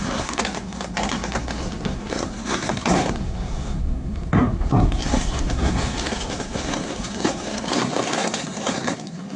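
Plastic Priority Mail mailer being slit with a folding knife and pulled open by hand: steady crinkling and rustling of the plastic, with a few sharper snaps, the loudest about three seconds in.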